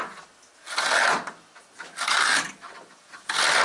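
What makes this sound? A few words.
hand tool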